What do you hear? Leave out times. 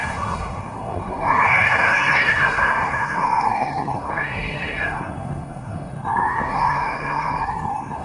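Cat yowling in a standoff with another cat: several long, drawn-out, wavering calls with short pauses between them, the kind of warning yowl cats give before a fight.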